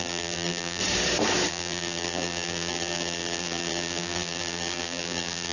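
Diced onions frying in a small nonstick pan with a steady sizzle, while a silicone spatula scrapes chopped turkey sausage in from a plastic cutting board. A single sharp knock about one and a half seconds in.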